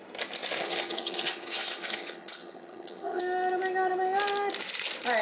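Rapid small clicks and crinkles as a paper spice packet of paprika is handled and the excess put back. About three seconds in, a woman hums one held note for about a second and a half.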